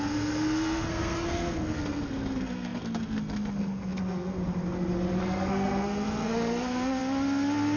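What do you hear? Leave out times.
Race car engine heard from inside the cockpit, its pitch climbing along each straight.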